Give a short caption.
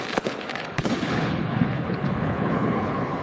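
Professional firework display.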